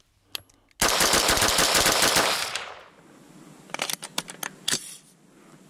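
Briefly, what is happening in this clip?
Guncraft AR-15 in .22 Magnum (.22 WMR) firing semi-automatic in two quick strings.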